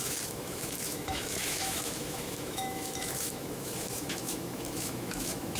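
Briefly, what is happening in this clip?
A silicone spatula scraping and folding stiff chocolate cookie dough against the sides of a glass mixing bowl, in faint, irregular strokes.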